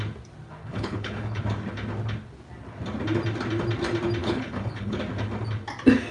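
Electric sewing machine stitching in short runs during free-motion quilting: a steady motor hum with rapid needle strokes, stopping briefly about half a second in and again about two and a half seconds in before running on.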